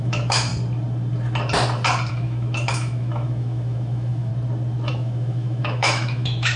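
Hookah parts being handled on a kitchen counter: several light clinks and knocks spread over a few seconds, over a steady low hum.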